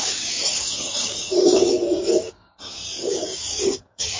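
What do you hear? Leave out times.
Aerosol brake cleaner hissing out of the can in bursts, sprayed into the lifter valley of a bare cast-iron small-block Chevy engine block to flush out loose bits of debris.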